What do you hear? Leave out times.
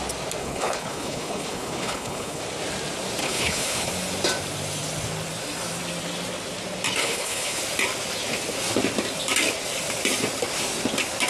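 Food sizzling in a hot wok as it is stir-fried, with frequent sharp clanks of a metal spatula against the pan.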